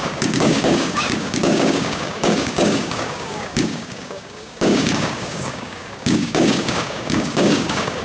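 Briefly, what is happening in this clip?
Lesli 'Atomic Sisters' compound fireworks cake firing: a dense, fast barrage of launch shots and bursting effects.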